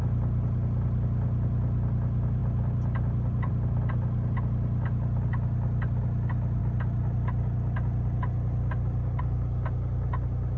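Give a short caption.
Kenworth semi-truck's diesel engine idling steadily, heard from inside the cab.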